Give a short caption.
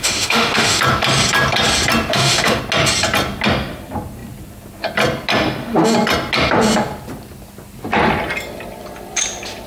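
Hand-pumped hydraulic press being worked to press a needle roller bearing into an e-bike motor's sprocket carrier against a depth tool.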